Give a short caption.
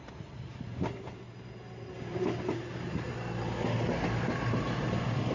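CrossCountry Voyager diesel multiple unit approaching and running close by: a steady diesel engine hum under a wide rumble.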